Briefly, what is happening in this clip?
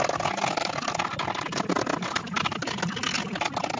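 Hand scraper scraping and clicking against the bare steel floor pan of a van, working at a rusty patch, in quick irregular strokes.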